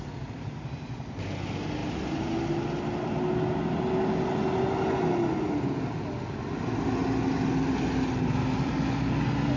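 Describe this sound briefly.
Heavy vehicle accelerating away.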